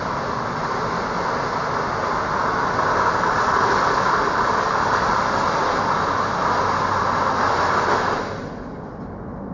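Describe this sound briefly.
Noise from a supermarket goods yard during home-delivery van loading: an even rushing noise with no clear tone.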